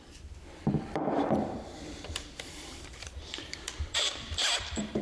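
Small sharp clicks of a drill bit and cordless drill being handled, then a rasping ratchet a little past four seconds in as the drill's keyless chuck is twisted by hand to clamp the bit.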